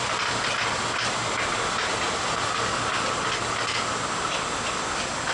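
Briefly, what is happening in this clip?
HO scale model train running on the layout.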